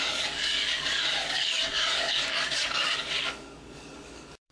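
A metal spoon stirring soup in a stainless steel stockpot, scraping against the pot in repeated strokes. The stirring stops about three and a half seconds in.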